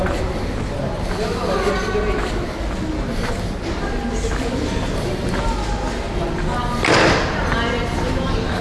Ascolto il tuo cuore, città. I listen to your heart, city. Several chapters **SCROLL DOWN FOR ALL RECORDINGS** - Ferragosto noon bells in the time of COVID19 Soundwalk
Ferragosto noon bells in the time of COVID19" Soundwalk
Chapter CLXXXI of Ascolto il tuo cuore, città. I listen to your heart, city
Sunday, August 15th, 2021, San Salvario district Turin, walking to Corso Vittorio Emanuele II and back, crossing Piazza Madama Cristina market. More than one year and five months after emergency disposition due to the epidemic of COVID19.
Start at 11:46 a.m. end at 00:33 p.m. duration of recording 37’27”
The entire path is associated with a synchronized GPS track recorded in the (kmz, kml, gpx) files downloadable here: